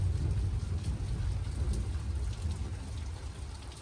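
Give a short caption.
Steady rain falling.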